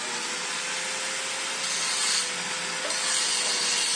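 Handheld angle grinder running with a steady whine, its disc grinding steel with a harsh hiss that grows louder twice, about two seconds in and again from about three seconds in.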